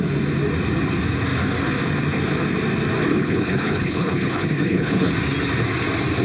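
Passenger sleeper train running: a loud, steady rolling noise of the carriage, heard from inside the corridor near the doors.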